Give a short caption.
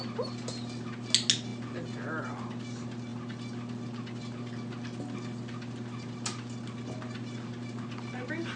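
Stainless steel dog bowl knocked and clanking a few times as a young shepherd dog noses and mouths it, with short high whines from the dog. A steady low hum runs underneath.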